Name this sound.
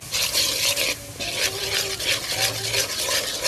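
wok stirring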